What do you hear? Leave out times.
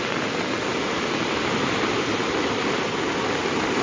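Steady rushing of a fast-flowing river in flood, mixed with rain.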